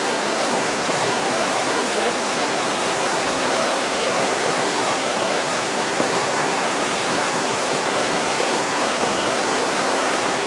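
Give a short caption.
Shallow mountain creek rushing over boulders and rocks in small rapids: a steady, even rush of white water.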